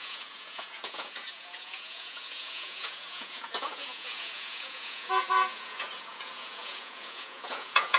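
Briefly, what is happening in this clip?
Egg fried rice sizzling in a wok over a gas burner.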